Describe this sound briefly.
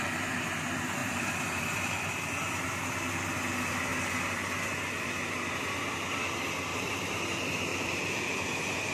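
Rice combine harvester running steadily while it cuts and threshes a standing rice crop: a constant engine drone mixed with the noise of its cutting and threshing machinery.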